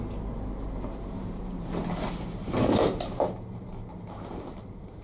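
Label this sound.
plastic bag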